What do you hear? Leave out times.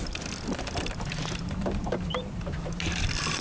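Spinning reel being cranked to bring a hooked bass in, its gears clicking, over a low rumble.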